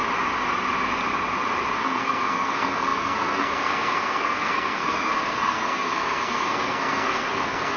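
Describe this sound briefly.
Santiago Metro Concarril NS88 rubber-tyred train running along the station platform: a steady hum and rush from its running gear and equipment, with a low tone that slowly rises in pitch.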